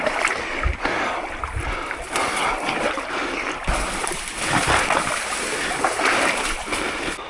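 Tall dry grass and reeds rustling and crackling as someone pushes through them on foot, with scattered footfalls. The rustling is louder and hissier for a few seconds from about halfway in, then drops away just before the end.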